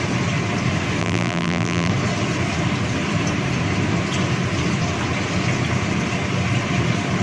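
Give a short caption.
Steady rushing noise of a gas stove burner heating a lidded wok, with chicken simmering in water inside it. A few faint ticks come through.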